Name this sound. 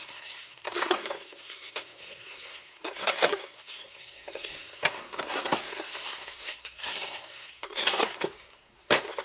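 shovel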